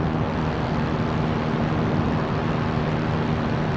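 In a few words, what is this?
ultralight aircraft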